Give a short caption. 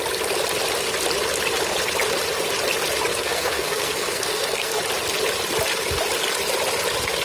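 Small garden bowl fountain running.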